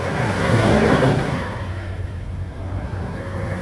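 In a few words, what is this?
waves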